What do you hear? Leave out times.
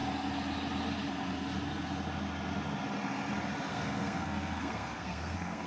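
Sonalika DI-50 RX tractor's diesel engine running steadily under load as it tills a flooded, muddy paddy field.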